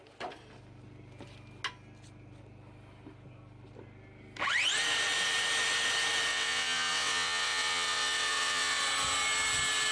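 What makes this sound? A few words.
circular saw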